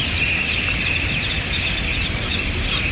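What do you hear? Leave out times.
Dense, continuous twittering of many birds at once, over a steady low rumble.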